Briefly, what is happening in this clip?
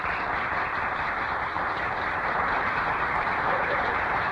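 Audience applauding: a steady, dense clapping that starts just after the opening and runs on evenly.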